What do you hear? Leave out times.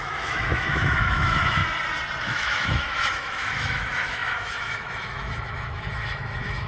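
Model F-15 Eagle jet's engine whining as it flies overhead, the pitch rising and falling as it circles. It is loudest in a close pass near the two-thirds mark, where the whine sweeps sharply down in pitch as the jet goes by.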